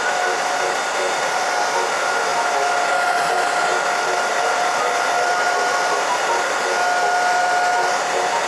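Handheld hair dryer switched on, its pitch rising briefly, then running steadily: a constant whine over the rush of air. It is drying lace-melting spray on a wig's lace until tacky.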